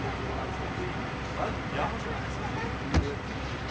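Tram in motion, heard from the driver's cab: a steady running rumble of wheels and motors, with one sharp knock a little after three seconds in.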